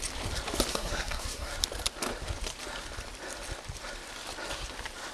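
Mountain bike rolling over a rough dirt singletrack, heard from the handlebar: irregular clicks and knocks of the chain and frame rattling over bumps, over the steady rush of tyres on dirt and brushing vegetation.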